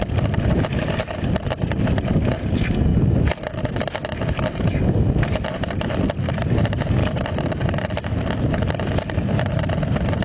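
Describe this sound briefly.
Downhill mountain bike descending a gravel trail: knobby tyres crunching over gravel, the bike rattling and knocking over bumps, under a loud rumble of wind on the seatpost-mounted camera's microphone.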